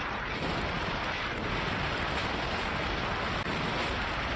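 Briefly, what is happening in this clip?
Steady wind noise buffeting the microphone of a motorcycle riding at speed, with road noise beneath and no distinct engine note standing out.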